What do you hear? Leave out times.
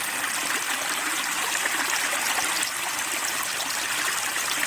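Steady babbling, trickling stream water.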